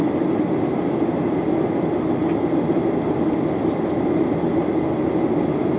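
Steady cabin noise of a Boeing 737-800 in flight, heard from a window seat inside the passenger cabin: the even rush of its CFM56 turbofans and the airflow over the fuselage.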